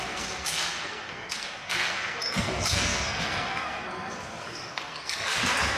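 Ball hockey play: sticks clacking and striking the ball in a run of sharp knocks, with heavier thuds about two seconds in and again near the end, and players' voices calling out.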